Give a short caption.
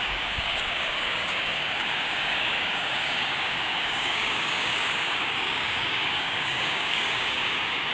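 Steady rush of high water pouring down a concrete dam spillway, carrying the runoff from heavy rain.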